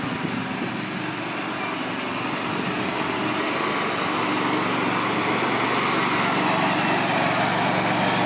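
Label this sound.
lawnmower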